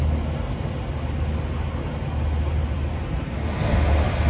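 Sailboat's Yanmar diesel engine running steadily under motor with a low rumble. About three and a half seconds in, a louder rush of wind and water comes in over it.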